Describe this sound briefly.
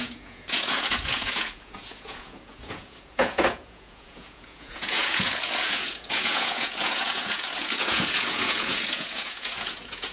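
Baking parchment crinkling and rustling as it is pulled and peeled away from a soft slab of fudge.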